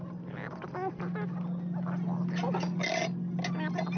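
Fast-forwarded store sound: sped-up, chirpy snatches of voices and handling noise over a steady low hum, with a brief noisy rattle about three seconds in.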